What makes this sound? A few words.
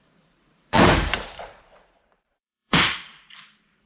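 rifle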